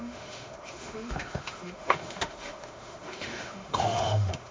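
A few light clicks and knocks of kitchen handling: a spice container and raw chicken drumsticks in a stainless steel bowl, spaced irregularly about a second apart.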